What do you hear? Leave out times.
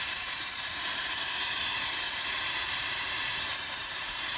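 Acetylene torch flame hissing steadily as a copper tubing joint on a filter drier is brazed.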